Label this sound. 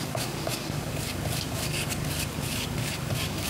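paper rubbing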